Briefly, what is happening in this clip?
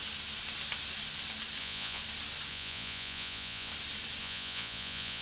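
Salmon fillets, chicken and diced vegetables sizzling steadily on a griddle, with a few faint clicks from a spatula working the fish.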